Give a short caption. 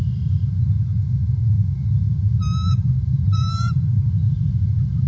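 Steady low rumble throughout.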